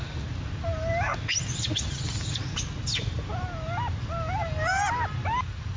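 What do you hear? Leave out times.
Rhesus macaques calling.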